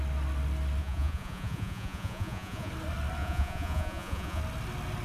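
An older green John Deere tractor's engine running at low speed with a low, steady hum as it drives slowly along, with voices from the people walking alongside.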